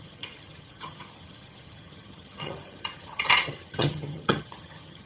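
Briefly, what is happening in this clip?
Light handling clatter: a circuit board being moved and set down, and metal tweezers clicking on a work mat. A few faint ticks come first.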